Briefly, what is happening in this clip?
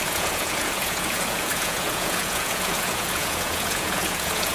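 Steady rain falling on a roof: an even hiss sprinkled with fine drop ticks.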